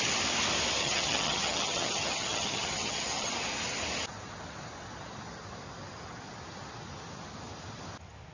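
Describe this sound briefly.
Small waterfall cascading over rocks.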